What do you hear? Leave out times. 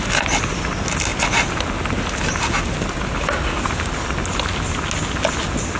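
Knife tapping on a wooden cutting board as vegetables are sliced: a few scattered sharp knocks.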